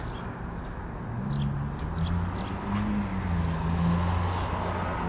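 A vehicle engine running with a steady low hum for a few seconds, its pitch rising slightly as it comes in and dropping as it fades, over street noise. A few short high chirps sound about one and a half seconds in.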